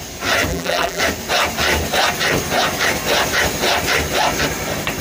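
Hand file rasping back and forth in the hole of a CNC spindle's connector cap, enlarging the hole, in a steady run of about three to four strokes a second that stops shortly before the end.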